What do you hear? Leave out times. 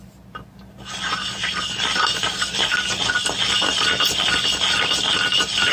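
A lump of red ochre ground against a wet stone slab to make paint: a continuous gritty stone-on-stone scraping with a squeaky edge and many small clicks.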